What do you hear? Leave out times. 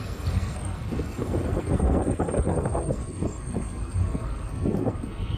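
Street traffic: a steady low rumble of vehicle engines.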